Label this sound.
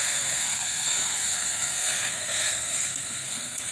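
sizzling wok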